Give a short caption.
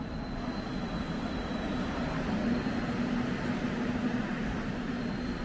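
Seoul Subway Line 1 electric train moving along the platform.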